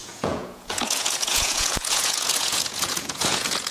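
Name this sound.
paper wrapping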